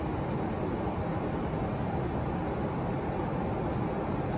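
Steady cabin noise of a Boeing 777-300ER in flight, heard from inside the cabin: the low, even sound of its GE90 engines and the airflow past the fuselage.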